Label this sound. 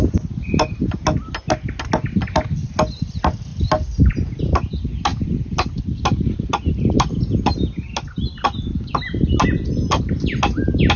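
wood chopping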